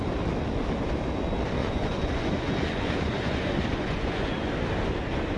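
Steady wind rush and road noise from a BMW K1200GT motorcycle under way, wind buffeting the microphone.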